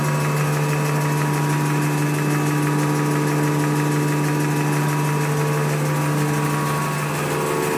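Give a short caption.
A steel-to-steel full-embossing V-fold facial tissue machine running: a steady mechanical hum with several held tones.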